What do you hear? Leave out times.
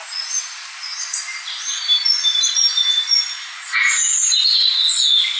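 Small birds chirping and singing in short high notes.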